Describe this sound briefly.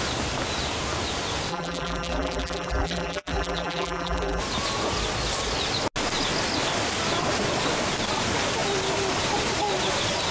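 Outdoor yard ambience.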